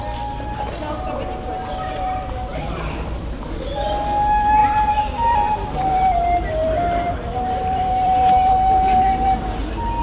Ostrów Tumski, Wrocław, Poland - (827 BI) Flute, bells, swifts
Recording of walkthrough Ostrów Tumski with a flute player, swarming swifts and some bells.
Recorded supposedly on the Sennheiser Ambeo headset on an iPhone.
województwo dolnośląskie, Polska, 10 July 2021